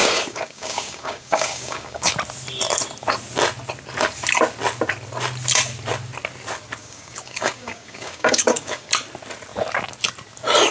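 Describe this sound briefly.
Close-miked eating by hand: wet squishing of basmati rice and curry mixed with the fingers on a steel plate, with irregular sharp clicks and smacks of chewing.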